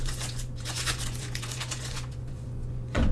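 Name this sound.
card pack wrapper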